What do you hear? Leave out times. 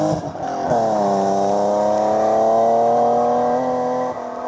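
Front-wheel-drive rally cars at full throttle on a gravel stage: an engine revs hard, its pitch climbing and dropping again and again through quick gear changes as the car approaches.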